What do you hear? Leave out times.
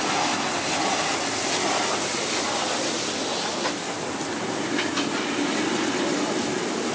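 DR class 52 steam locomotive 52 8134-0 rolling past close by with its train of passenger coaches.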